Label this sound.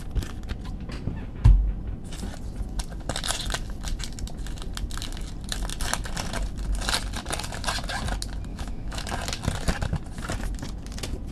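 card pack wrapper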